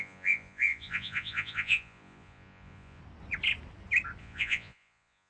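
Bird chirping in a park: a quick run of sharp, high chirps, then a few more after a short pause, over a low background rumble. The sound stops abruptly about five seconds in.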